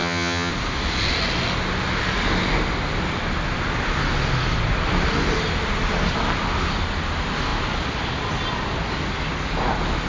Tzu Wen Junior High School, Taoyuan Dist., Taoyuan City - Walking on the road
Traffic sound, Walking on the road